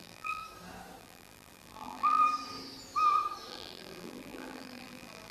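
Whiteboard marker squeaking as lines are drawn on the board: short steady-pitched squeals of about half a second each, a faint one early, two loud ones around one and a half and two and a half seconds in, and another just before the end.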